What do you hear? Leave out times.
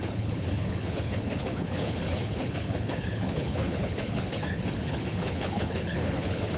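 Empty coal train's open-top coal cars rolling past, steel wheels clacking over rail joints with a steady rumble.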